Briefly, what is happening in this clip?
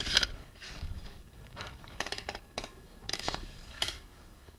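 One-handed bar clamp used as a spreader between chair legs, its trigger handle squeezed again and again: a string of short, irregular ratcheting clicks as the jaws push the legs apart.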